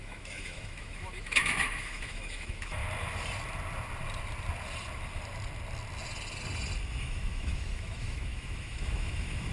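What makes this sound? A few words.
wind and water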